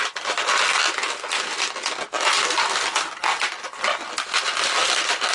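Latex 260 modelling balloons rubbing and scraping under the fingers, with many short crackly scrapes, as the tail of one balloon is wrapped around a pinch twist.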